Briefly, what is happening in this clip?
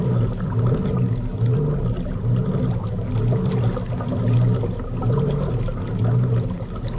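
Pedal-drive kayak under way.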